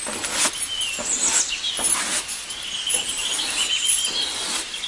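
A short hand broom swept across a floor in a series of irregular brushing strokes, with faint bird chirps in the background.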